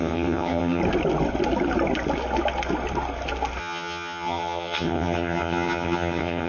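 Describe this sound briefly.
Scuba diver's regulator breathing heard underwater.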